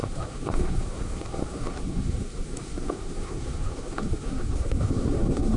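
Mountain bike rolling over a loose dirt and gravel singletrack, heard from a helmet-mounted camera: tyre noise with many scattered clicks and knocks, and a low rumble that grows louder near the end.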